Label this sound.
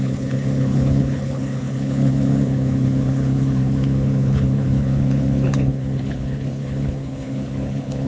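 car engine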